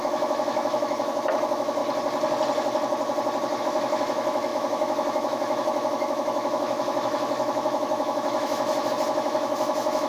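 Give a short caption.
Steady, even hum of a running motor, unchanging throughout.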